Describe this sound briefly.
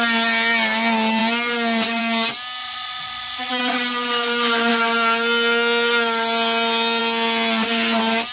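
Corded oscillating multi-tool running and cutting a hole along the straight template lines in a wall panel, its steady buzz wavering in pitch as the blade bites.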